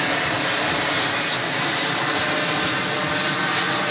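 Jet engines of a Boeing 787-8 airliner climbing overhead after takeoff: a loud, steady rushing noise with faint steady tones running through it.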